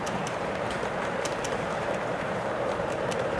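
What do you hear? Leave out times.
Model train wagons rolling past close by: a steady rumble of running wheels.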